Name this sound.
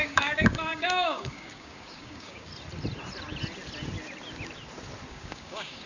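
voices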